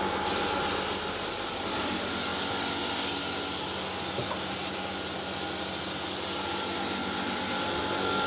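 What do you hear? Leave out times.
Spray-painting in a boat's hold: a paint sprayer and ventilation fans running with a steady hum, with the hiss of spraying coming and going.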